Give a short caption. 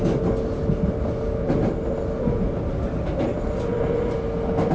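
Running noise inside a Toei 5300 series subway car under way: a steady rumble with irregular clicks of wheels over rail joints.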